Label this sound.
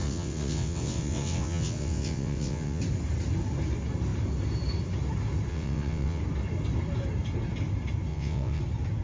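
steam train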